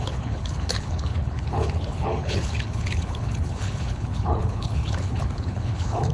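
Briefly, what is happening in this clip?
American bully dog chewing a raw whole chicken.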